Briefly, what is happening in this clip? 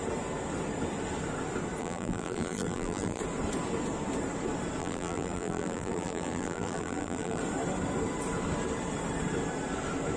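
Indian Railways ICF passenger coach running along the track past a station platform: a steady rumble and rattle of wheels and coach body, heard from the open doorway.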